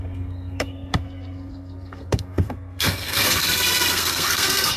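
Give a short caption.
A cordless impact driver drives a screw into the door's interior handle trim.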